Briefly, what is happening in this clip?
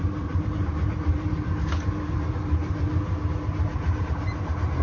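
Center-console boat's engine running steadily at low speed, heard on board, with a few sharp knocks.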